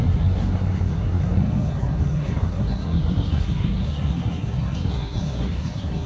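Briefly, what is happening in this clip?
Outdoor ambience.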